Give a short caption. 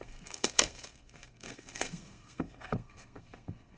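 A sports card hobby box and its pack being opened by hand: plastic wrapping crinkling and tearing.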